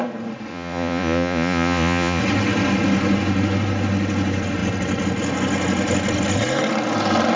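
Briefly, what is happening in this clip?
Big-block V8 muscle-car engines at a drag strip: the 1970 Dodge Challenger's 440 Six Pack held at high revs through a burnout with tyre squeal.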